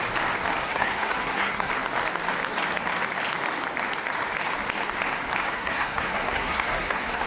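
Audience applauding steadily: many hands clapping at an even level.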